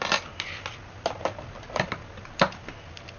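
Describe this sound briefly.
Irregular sharp clicks and light knocks from small items, a metal binder clip among them, being handled and set down on a paper trimmer's board.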